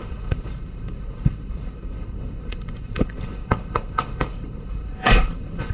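Trading card packs and cards being handled: faint scattered clicks and crinkles, a quick run of sharper ticks about three and a half seconds in, and one louder snap about five seconds in.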